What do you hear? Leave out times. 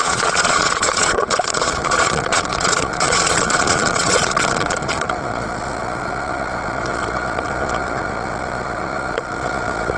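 Boat under way in heavy rain and strong wind: wind and spray rushing over the open deck, with the boat's engine running steadily underneath.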